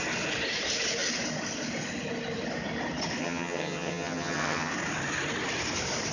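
Double-stack intermodal well cars of a freight train rolling past close by: a loud, steady rumble and clatter of steel wheels on rail.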